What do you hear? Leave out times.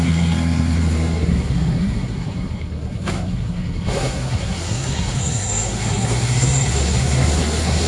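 SPT299 spider crane's engine running steadily while its hydraulics extend the boom.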